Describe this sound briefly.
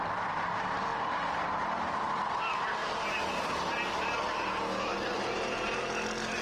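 A pack of Ford Crown Victoria V8 race cars running together at speed on a dirt oval. It is a loud, continuous, mixed engine noise, with individual engine notes rising and falling as the cars pass.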